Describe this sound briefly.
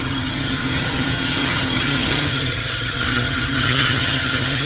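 ATV engine running while the quad rides along at speed, with a steady noisy rush of tyre and wind noise that swells and dips.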